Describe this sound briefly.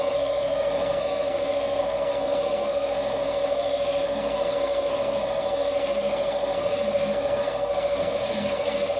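Spray-painting equipment running steadily: a constant machine hum with a hiss of spraying paint over it, the hiss briefly dropping out a few times.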